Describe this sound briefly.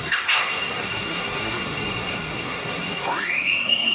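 City bus diesel engines running at the kerb and pulling away.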